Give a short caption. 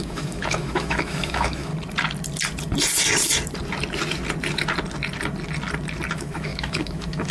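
Chewing a mouthful of cheesy Chicago-style deep-dish pizza: wet mouth clicks and smacks.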